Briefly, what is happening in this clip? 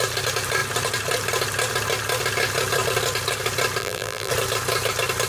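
Nissan 9.9 hp two-stroke twin-cylinder outboard motor running steadily with an even pulsing exhaust beat.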